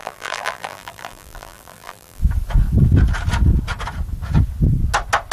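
Small metallic clicks and scrapes as a nail is worked through the lined-up holes of a steel plate and an aluminum sluice box to hinge them. From about two seconds in, a loud low rumble with knocks takes over, with a few sharp clicks near the end.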